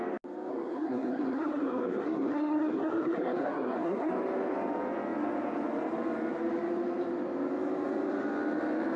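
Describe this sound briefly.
Racing motorcycle engines at high revs, several bikes accelerating through the gears, the pitch climbing and falling back again and again at each gear change.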